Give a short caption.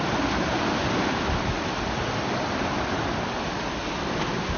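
Small Black Sea waves washing onto a sandy beach.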